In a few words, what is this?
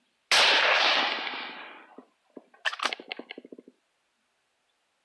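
rifle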